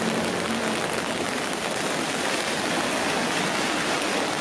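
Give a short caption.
Steady rain falling: an even hiss with many close, fine drop ticks.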